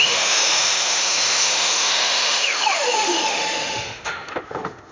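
Delta ShopMaster chop saw starting up and its blade cutting through the barrel of a wooden baseball bat. About two and a half seconds in the motor is let go and winds down in a falling whine, followed by a few light clicks.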